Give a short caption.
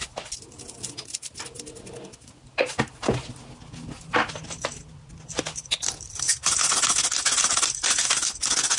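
Kitchen tap running in a steady stream onto raw chicken pieces in a steel bowl as they are rinsed.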